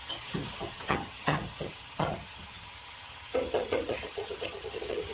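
Rice and chopped vegetables being stirred in a pot over the heat: a steady sizzle of frying under scattered scraping knocks, then a quick run of short scrapes in the last couple of seconds.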